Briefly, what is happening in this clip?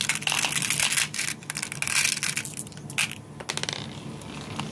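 Glass marbles rolling along the zigzag grooves of a wooden marble-run board and clacking against one another as they queue up in the channel: a dense, uneven stream of clicks over a steady rolling rumble.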